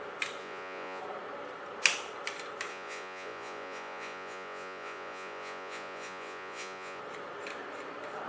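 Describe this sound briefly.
Camera adapter being screwed by hand onto a slit lamp's beam splitter.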